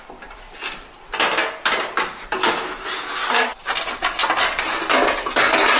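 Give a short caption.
A metal radiator being manoeuvred into its steel radiator support on an FJ40 Land Cruiser: repeated clanks and knocks of metal on metal with scraping between them.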